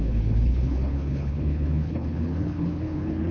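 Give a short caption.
Road traffic passing close by.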